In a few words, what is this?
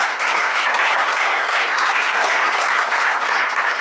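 applause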